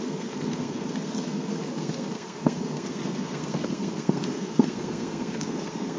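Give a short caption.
Steady rain falling on the woodland canopy and undergrowth.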